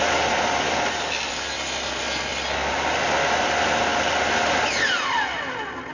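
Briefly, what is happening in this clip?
A table saw's circular blade starting up and cutting through rough timber boards, a loud steady sawing noise with three shriller spells.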